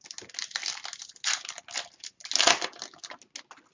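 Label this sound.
card pack wrapper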